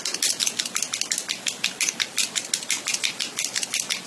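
A small liquid lipstick tube being shaken by hand: faint, rapid, irregular clicking, about eight clicks a second.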